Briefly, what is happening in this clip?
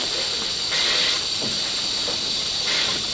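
Leaves being stripped by hand from harvested plants.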